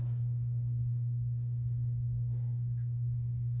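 A steady low hum at one unchanging pitch. A few faint scratchy marker strokes on a whiteboard come near the start.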